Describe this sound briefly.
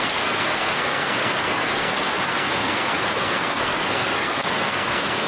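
Steady rain falling, an even hiss that neither builds nor stops.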